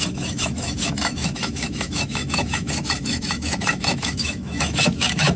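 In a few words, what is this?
hoof rasp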